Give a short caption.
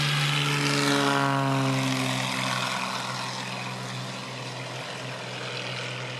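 Single-engine propeller airplane flying past low.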